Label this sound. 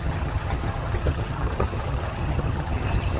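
front-end loader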